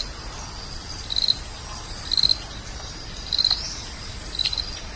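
Insects chirping: a steady high drone with short high chirps repeating about once a second, faint.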